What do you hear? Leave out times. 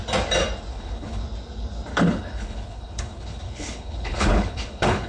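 A few separate knocks and clunks of kitchen things being handled and set down.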